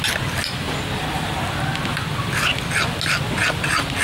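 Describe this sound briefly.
A spoon stirring thick batter in a ceramic bowl.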